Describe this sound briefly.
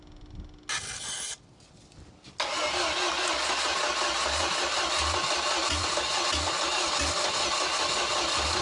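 3.0-litre four-cylinder marine engine on a test stand being cranked by its starter and firing unevenly, stumbling without settling into a steady idle: a hard start on an engine that has just been given more fuel.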